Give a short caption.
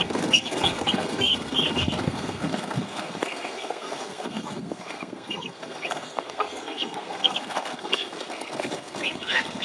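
A flock of ducklings peeping continuously in short high calls while they feed on a pile of rice and chopped greens.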